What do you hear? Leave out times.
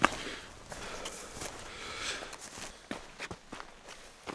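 Footsteps of a walker on a dry grassy, stony mountain path.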